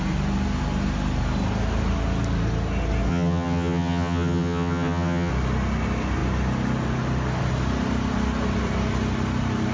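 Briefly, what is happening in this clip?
Jet boat's engine running steadily under way.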